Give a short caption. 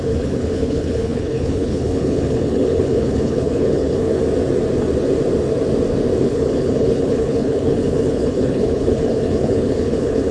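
Steady low rumble inside a U-2 cockpit in flight: engine and airflow noise picked up through the canopy, even and unchanging.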